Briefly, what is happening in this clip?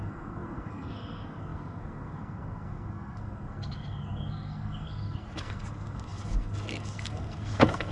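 Birds singing over a low steady hum on a bass boat.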